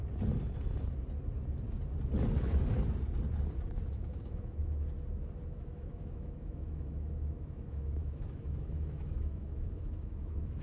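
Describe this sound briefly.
Inside a moving coach bus: a steady low engine and road rumble.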